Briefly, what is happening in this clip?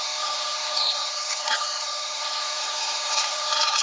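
Hardinge HLV-BK toolroom lathe running with a steady whine, with a dozen or so short high squeaks scattered through it.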